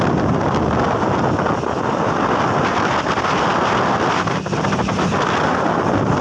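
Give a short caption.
Loud, steady wind rushing over the microphone of a phone carried on a moving motorbike, with the bike's road noise beneath it.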